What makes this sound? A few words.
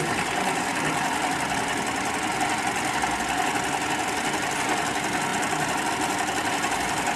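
sewing machine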